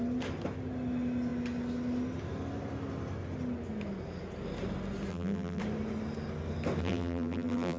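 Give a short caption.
Interior sound of a moving bus.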